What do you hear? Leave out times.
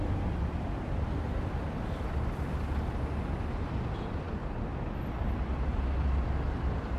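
Steady city street traffic ambience, a low rumble of passing cars and buses.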